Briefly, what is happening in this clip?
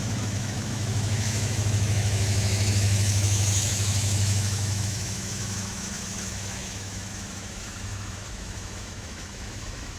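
A lashup of BNSF and Norfolk Southern diesel freight locomotives passing close by. Their engines run with a steady low drone, mixed with steel-wheel and rail noise.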